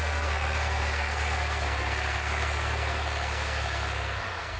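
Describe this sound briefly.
John Deere 8400 tractor's six-cylinder diesel engine running hard under heavy load, pulling a seven-shank Alpego Cracker ripper deep through compacted soil. The engine labours to pull it. Its low engine note runs steadily and shifts in pitch a few times.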